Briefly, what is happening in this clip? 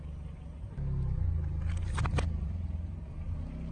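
Car engine running at low revs as the car rolls over objects on asphalt. A few sharp cracks and pops come from items crushed under the tyre.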